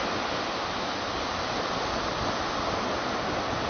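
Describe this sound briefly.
Surf of a choppy Baltic Sea breaking and washing onto a sandy beach in strong wind: a steady, even rush of water.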